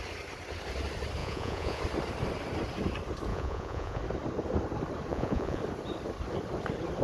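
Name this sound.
wind noise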